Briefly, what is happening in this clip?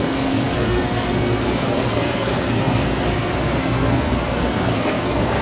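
Steady, even noise of factory machinery around a large plastics injection moulding machine, with a faint hum running through it.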